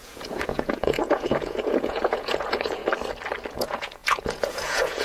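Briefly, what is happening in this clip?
Close-miked mouth sounds of eating saucy instant noodles.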